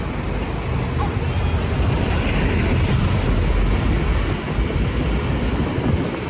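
Street noise of a vehicle going by, a rushing rumble that swells about two and a half seconds in and fades again.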